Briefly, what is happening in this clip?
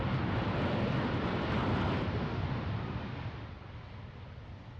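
Airbus A330 jet airliner rolling out on the runway just after touchdown, its engines running with a steady roar.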